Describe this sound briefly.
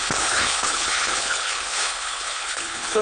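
Spice paste of ground cumin, garlic and ginger sizzling in hot oil in a metal kadai as a spatula stirs it.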